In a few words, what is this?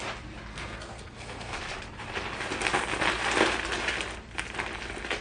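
plastic bag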